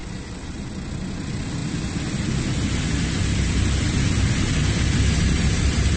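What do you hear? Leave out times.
Automatic tunnel car wash spraying water and foam over the car, heard from inside the cabin: a steady hiss over a low rumble that grows gradually louder.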